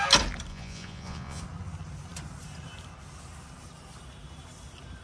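A creak from the backhoe loader's metal cab door, then a single sharp bang about half a second in as it knocks shut, over a steady low rumble.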